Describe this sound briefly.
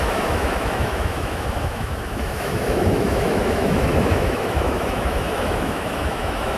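Sea surf washing onto a beach, the waves breaking and swelling in and out, with wind rumbling on the microphone.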